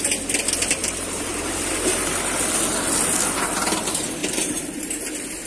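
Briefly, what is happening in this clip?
Türk Fiat 70-56 tractor's diesel engine running under load with its mower cutting dry grass, a steady engine drone under a crackling hiss.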